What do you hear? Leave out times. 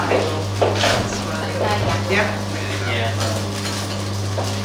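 Several people chatting in a room, with light clinks and clatter of trays and utensils, over a steady low hum.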